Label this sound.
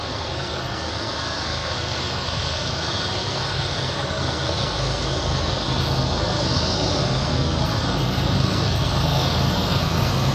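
diesel locomotive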